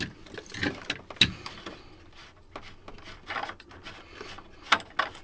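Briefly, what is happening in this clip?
Seawater spurting up through the open speed-log through-hull as the blanking plug is pulled and the paddlewheel transducer is pushed back in, with plastic clicks and knocks from the fittings.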